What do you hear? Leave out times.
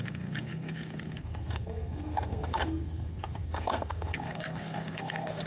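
A small screwdriver turning screws into a plastic toy ambulance's body, heard as scattered sharp clicks and ticks of metal on plastic. A few faint bird chirps sound in the background.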